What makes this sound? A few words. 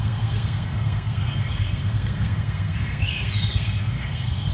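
bird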